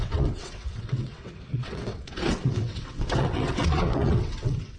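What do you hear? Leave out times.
Old enamelled drop-in kitchen sink being worked loose from the countertop by hand: irregular scraping, creaking and knocks as its caulked rim breaks free.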